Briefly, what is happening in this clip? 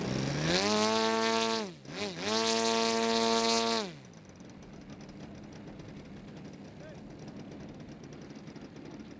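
Large-scale RC aerobatic plane's GP 123 petrol engine with MTW tuned pipes, running on the ground: idling.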